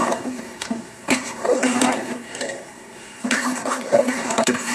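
A spoon stirring and scraping a thick mash of aubergine and potato in a steel pot, with several sharp clinks of the spoon against the pot's sides.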